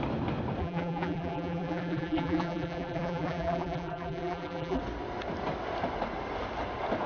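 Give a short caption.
Nose Electric Railway 3100 series electric train pulling out of the station.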